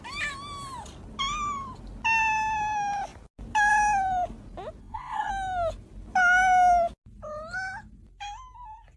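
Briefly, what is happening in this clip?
A long-haired, blue-eyed cat meowing over and over.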